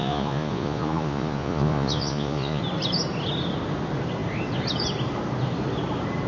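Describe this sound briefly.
Wild birds chirping in forest and farmland.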